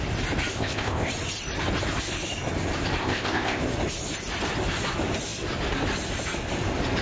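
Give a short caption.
Freight train's diesel locomotives sounding a chord horn in several blasts.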